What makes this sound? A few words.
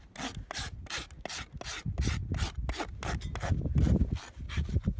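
hoof rasp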